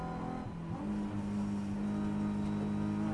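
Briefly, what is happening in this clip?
Nissan 350Z race car's V6 engine heard from inside the cabin, rising in pitch as it pulls through the gears. The note drops sharply several times at gear changes or lifts for corners.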